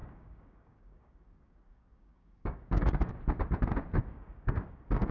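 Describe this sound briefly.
Fireworks going off.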